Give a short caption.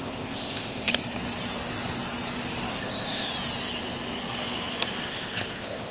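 Distant Airbus A330-300 jetliner on final approach: a steady jet rumble.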